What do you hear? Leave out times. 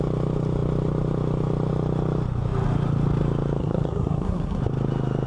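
Racing lawn mower's engine running hard at steady high revs, heard from the driver's seat.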